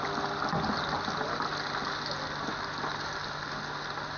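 Hot oil sizzling steadily around a flat tapioca-coated chicken and shrimp patty deep-frying in a pan, with two light knocks near the start.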